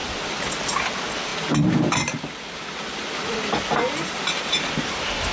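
Dishes and cutlery clinking on a table as food is served, with a louder knock about one and a half seconds in. Faint voices can be heard.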